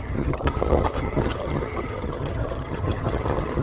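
An Alta Redshift MXR electric dirt bike rolling down a steep dirt track: its tyres crunch over dirt and rocks, and the bike gives scattered rattles and knocks.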